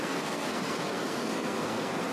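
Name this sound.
ocean waves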